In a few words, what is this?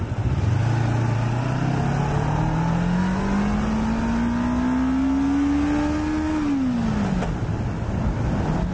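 motorcycle engine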